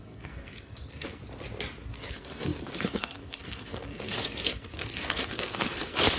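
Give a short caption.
Wrapping paper crinkling and tearing as a present is unwrapped by hand, in irregular rustles that grow louder.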